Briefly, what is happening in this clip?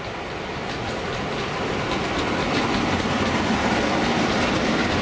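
Diesel-hauled passenger train passing, with the clickety-clack of wheels over rail joints over the steady running of a BR Peak-class diesel locomotive.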